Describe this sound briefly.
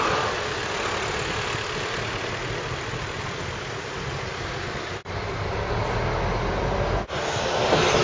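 Road traffic: a steady stream of cars driving past on a two-lane road, the sound swelling and fading as each one goes by, broken by a few abrupt cuts.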